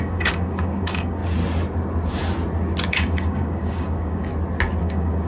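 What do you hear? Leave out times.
Small sharp clicks, about five or six spread unevenly, from the front controls of a Leica M7 rangefinder body as they are pressed and worked by hand, with soft rubbing between.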